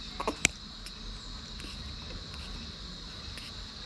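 A steady high insect trill in the background over a low rumble, with a single sharp click about half a second in.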